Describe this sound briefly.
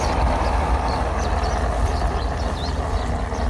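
Small electric motor and gearbox of a radio-controlled off-road truck whining steadily under load as it drives over grass and dirt into muddy water, with light crackling from the tyres.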